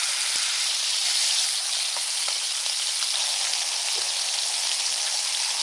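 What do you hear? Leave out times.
Skinned rat carcasses sizzling in hot oil in a frying pan.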